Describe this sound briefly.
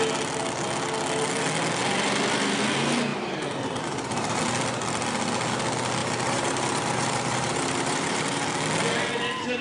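Supercharged engine of a super modified two-wheel-drive pulling truck at full throttle dragging a weight-transfer sled.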